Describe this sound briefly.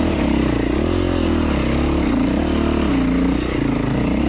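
2004 KTM 450 enduro motorcycle's single-cylinder four-stroke engine running hard and being revved, its pitch rising and falling again and again.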